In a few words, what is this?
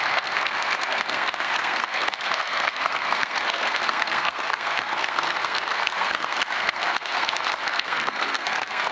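applause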